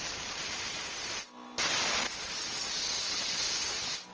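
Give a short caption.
Dry ice blasting gun spraying onto an aluminium intake air control valve to blast off EGR carbon deposits.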